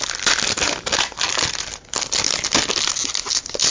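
Foil booster pack wrapper crinkling and crackling as it is handled and torn open by hand, a dense run of sharp crackles that stops right at the end.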